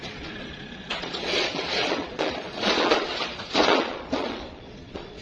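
A pointed steel scriber scratching along a metal template onto a steel sheet, marking out a tray blank: several short, harsh scraping strokes starting about half a second in.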